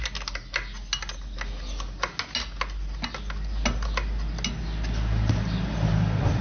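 Small metallic clicks and clinks of a wrench working the nut that holds the carburettor to a Yamaha 25 HP outboard motor. A low rumble and a rough hiss build in the second half and fade away just before the end.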